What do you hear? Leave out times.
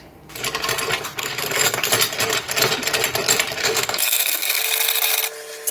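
Welding a bent threaded-rod handle onto a vise lead screw, in several short cuts: harsh crackling noise that starts and stops abruptly.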